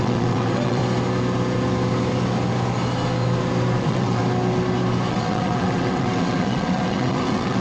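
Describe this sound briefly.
Sawdust grinding plant running: an electric-motor-driven impact pulverizer, with a ribbon mixer, giving a loud, steady machine noise with several steady humming tones.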